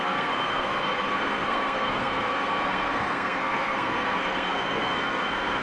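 Tobu 30000 series electric train heard from inside a motor car while running: a steady rumble of wheels on rail with a steady high whine over it.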